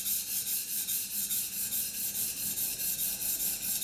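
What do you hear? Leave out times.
A Record No. 4 plane iron is honed freehand on an oiled Norton Crystolon silicon-carbide combination oil stone.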